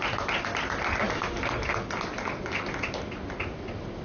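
Scattered audience applause: many hands clapping irregularly, thinning out near the end.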